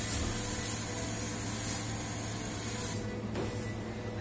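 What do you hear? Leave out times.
Commercial rack oven running: a steady rushing of its convection fan over a low motor hum.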